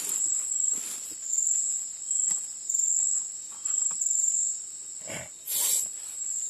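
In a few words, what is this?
cricket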